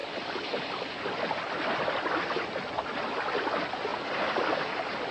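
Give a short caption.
Fast-flowing creek water rushing steadily, with a fine splashing texture.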